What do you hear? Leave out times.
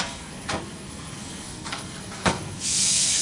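Sharp metal knocks and clunks of steel filing-cabinet drawers being slid onto their runners and pushed shut.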